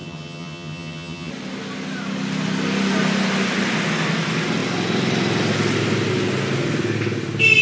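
Motor noise that swells and wavers, with a high beeping tone starting near the end.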